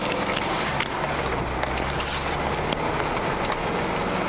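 Off-road 4x4 driving over a rough dirt track, heard from inside the cab: a steady low engine hum with frequent short knocks and rattles as the vehicle bounces.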